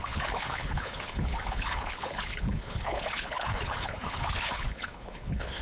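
Wind and water noise, with scattered small splashes and knocks at the water's edge.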